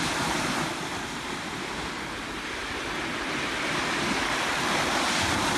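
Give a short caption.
Small waves breaking on a sandy beach and washing up the shore.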